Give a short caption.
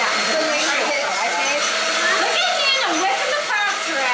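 Stand mixer motor running steadily with a whine, driving a pasta cutter attachment while sheets of fresh dough are fed through and cut into noodles.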